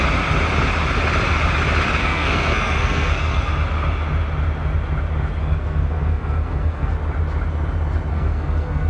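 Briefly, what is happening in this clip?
Diesel locomotive idling with a steady low hum.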